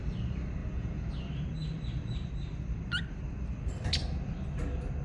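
Pet lovebirds calling: soft twittering chirps, then a louder rising chirp about three seconds in and a sharp, loud call a second later. A steady low rumble runs underneath.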